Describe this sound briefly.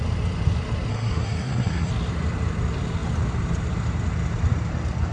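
Wind buffeting the phone's microphone: a steady, uneven low rumble.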